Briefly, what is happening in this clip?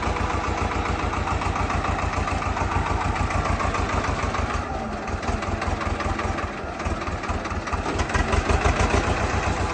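Swaraj 724 XM tractor's two-cylinder diesel engine running steadily under load as the tractor works its way out of soft, dug-out soil.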